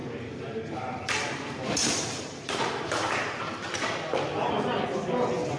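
Spear-and-buckler sparring: about five sharp knocks and clacks as spears strike and are parried on steel bucklers, the loudest about one and a half seconds in.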